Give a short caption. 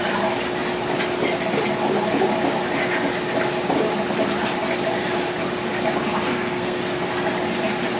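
Aquarium filter running: a faint steady trickle of water over a low, even hum.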